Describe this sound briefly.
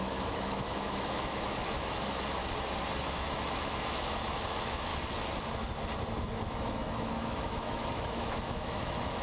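Volvo FMX 460's 13-litre diesel engine running under way through a broken, straight-through exhaust, loud and steady, its note changing pitch several times.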